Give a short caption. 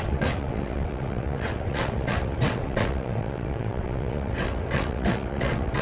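Fresh coconut meat being scraped out of the shell on a stool-mounted coconut grater (kudkuran).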